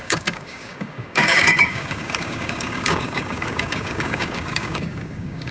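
Small boat's outboard motor starting with a loud burst about a second in, then running steadily. A few knocks come just before it.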